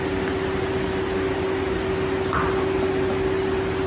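Electric barn fans running with a steady hum at one pitch, and a single short knock about two and a half seconds in.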